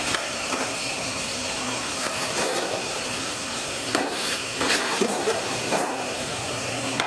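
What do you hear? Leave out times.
A steady rushing, fan-like noise with a low hum, broken by several short knocks.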